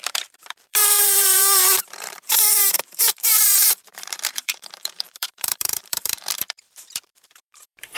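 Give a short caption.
Angle grinder with an abrasive cutoff wheel cutting galvanized steel pipe.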